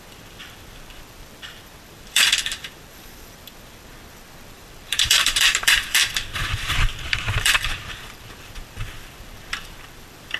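Elite Force 1911 Tac airsoft pistol firing. One sharp shot comes about two seconds in, then a quick string of about half a dozen shots starts a little after five seconds and ends near eight seconds.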